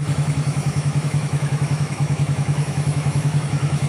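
An engine idling, a steady low hum that pulses evenly and rapidly.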